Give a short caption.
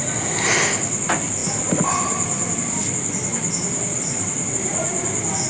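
Insects trilling continuously in one steady high-pitched note.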